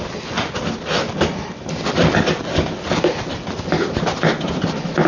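A large kitchen knife sawing and levering through a whole pumpkin's hard skin and flesh, giving irregular crunches and creaks. Sharper cracks come near the end as the pumpkin splits in half.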